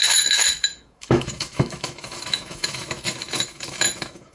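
Small metal objects jingling in a quick run of ringing clinks for about a second, then a single thump and a stretch of light clattering and rustling of small objects being handled on a table.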